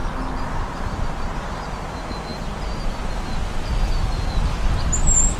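Outdoor ambience under a tree: small birds chirping, with a run of thin, high notes and then a sharper chirp about five seconds in, over a low background rumble.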